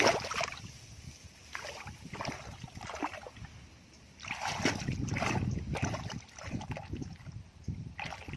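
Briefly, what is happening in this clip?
Bare feet sloshing and splashing through shallow muddy water, with irregular wading swishes.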